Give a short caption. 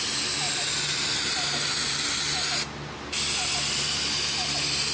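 Aerosol spray can of sealant hissing in many short bursts.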